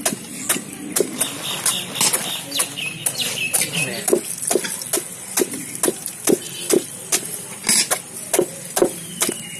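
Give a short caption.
Small hatchet chopping the spiky rind off a raw jackfruit.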